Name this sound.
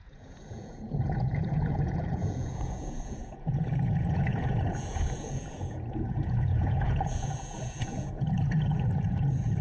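scuba regulator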